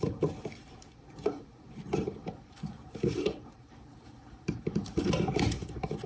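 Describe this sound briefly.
Plastic plug adapter handled and pushed into a round-pin wall socket: a run of irregular clicks, knocks and scrapes of plastic against the socket, a few of them sharp.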